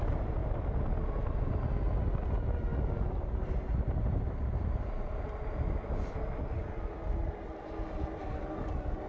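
Wind rushing over the microphone and fat tires rolling on pavement as an Engwe Engine Pro fat-tire e-bike is ridden at speed, with a faint steady whine from its hub motor.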